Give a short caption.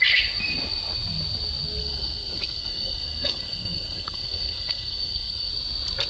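Steady high-pitched drone of insects, unbroken throughout, with a few short sharp clicks over it.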